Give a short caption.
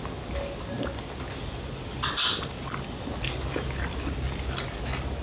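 Ramen noodle boiler in use: a steady low rumble under clinks of metal and dishes and splashing water.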